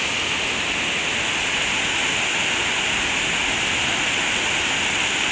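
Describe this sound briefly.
Creek water rushing steadily over a small waterfall into a pool.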